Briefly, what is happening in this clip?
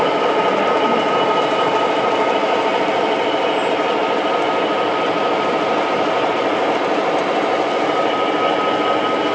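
Model trains running on a layout: a steady mechanical whir of small electric motors and wheels on track.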